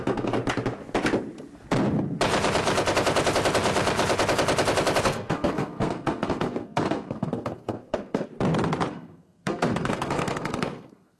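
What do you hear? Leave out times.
Automatic gunfire.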